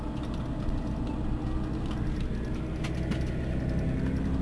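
Mercedes-Benz Citaro Facelift city bus engine idling steadily while the bus stands still, with a few light clicks about two to three seconds in.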